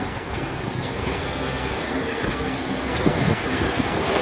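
Steady low mechanical rumble of a carnival ride in motion, with a couple of bumps near the end.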